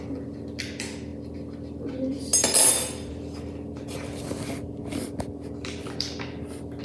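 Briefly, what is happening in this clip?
Kitchen utensils and dishes clinking and knocking while baking: scattered small taps and scrapes.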